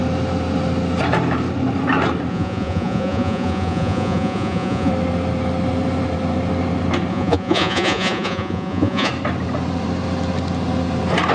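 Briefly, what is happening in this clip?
Komatsu PC210LC-8 hydraulic excavator's six-cylinder diesel running steadily under hydraulic load as the boom and bucket work, with a thin steady whine for much of the time. Several sharp metallic knocks and clanks come from the steel bucket and its linkage.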